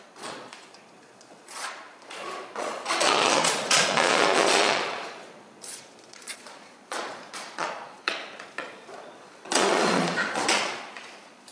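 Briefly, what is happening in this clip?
Thuds, knocks and scraping from the bodywork of a stripped Infiniti G35 coupe as its cut-off roof is pushed and wrestled free.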